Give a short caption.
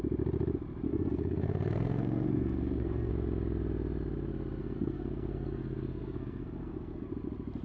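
Honda NC750X parallel-twin engine through a Hurric Pro 2 aftermarket exhaust, heard onboard.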